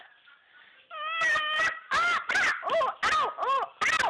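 A high-pitched voice making a quick run of loud rising-and-falling squeals, starting about a second in.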